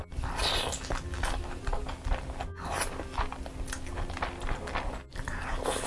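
Close-miked mukbang eating sounds: irregular wet chewing, biting and mouth smacks as chicken curry and rice are eaten by hand.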